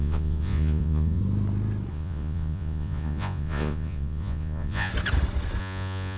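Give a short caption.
Honda NC750X motorcycle's parallel-twin engine running at a steady pace on a dirt road, with tyre and wind noise.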